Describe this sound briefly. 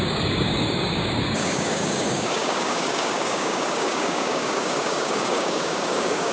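Fast mountain river rushing over rocks in white-water rapids.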